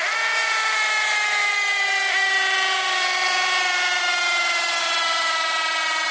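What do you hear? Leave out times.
Cordless drill spinning a hay core probe into a round hay bale: a steady motor whine that slowly drops in pitch under the load.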